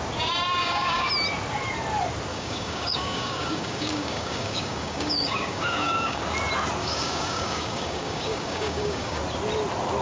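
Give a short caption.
Forest ambience.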